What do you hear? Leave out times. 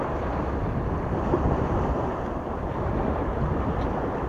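Small sea waves washing and splashing against the rocks of a breakwater, a steady wash of surf with wind rumbling on the microphone.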